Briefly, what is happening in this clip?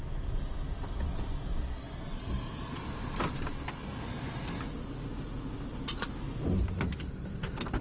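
Camper van's engine running, heard from inside the cab, while the van is stuck in snow.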